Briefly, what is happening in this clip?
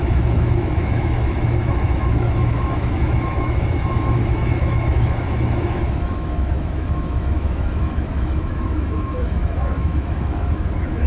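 Passenger train cars rolling slowly past on jointed rail, with a steady low rumble of wheels on the track.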